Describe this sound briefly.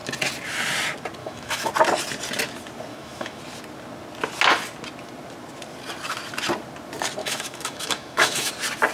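Paper and cardstock being handled: short sliding and rustling scrapes and light taps.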